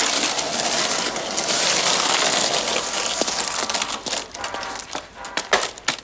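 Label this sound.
skateboard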